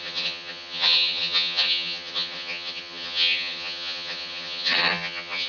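A hand scraping and breaking into the earth of a termite mound, soil crumbling and pattering down in a few short bursts, the loudest about five seconds in.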